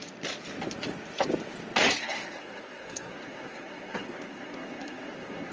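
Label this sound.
thumps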